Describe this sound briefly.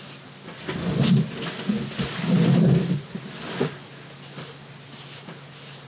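Handling sounds of a plastic comb being worked through hair.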